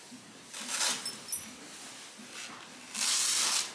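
A horse blowing out through its nostrils: a soft blow about a second in, then a louder, longer breathy snort about three seconds in.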